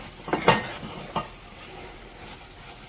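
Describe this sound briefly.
Wooden spatula stirring and scraping thick choux pastry dough around a stainless steel saucepan.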